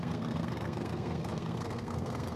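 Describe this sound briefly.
LS V8 engine in a Nissan 240SX (S13) drift car running as the car is driven slowly.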